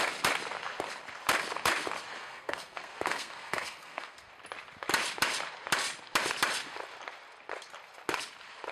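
Rapid handgun fire from a practical-shooting stage: about twenty sharp shots, many fired as quick pairs a fraction of a second apart, with brief pauses between strings as the shooter moves between targets.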